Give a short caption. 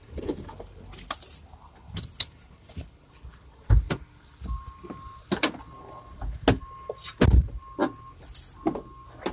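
Clunks, knocks and rattles from someone moving about in the cab of a parked Ford E-Series van.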